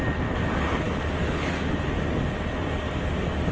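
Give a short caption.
Steady wind rushing over the microphone of a riding motorcycle, with road and traffic noise underneath.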